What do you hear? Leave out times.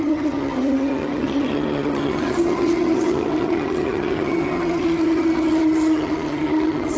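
Distant racing car engines running together as a loud, steady drone, several overlapping pitches slowly rising and falling.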